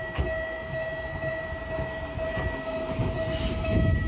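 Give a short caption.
A Japanese level-crossing alarm rings in a steady run of quick, repeated dings.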